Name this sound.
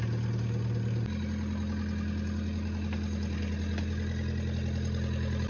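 excavator engine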